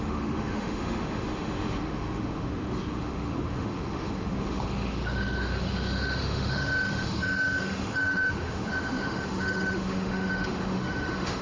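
Vehicle engine rumbling steadily, with a reversing alarm beeping in a regular high tone from about five seconds in.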